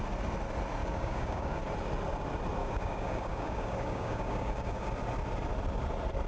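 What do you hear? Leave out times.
Yamaha YZF-R1M's crossplane inline-four engine running steadily at road speed, mixed with heavy wind and road noise.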